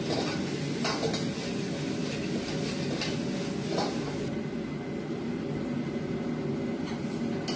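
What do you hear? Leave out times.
Steady noise of a commercial gas wok burner and kitchen exhaust hood.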